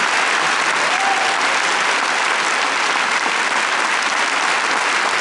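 Large concert hall audience applauding steadily.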